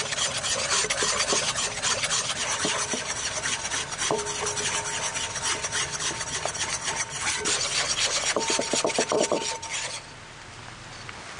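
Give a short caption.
Egg yolk and oil being whisked into a thick mayonnaise in a bowl.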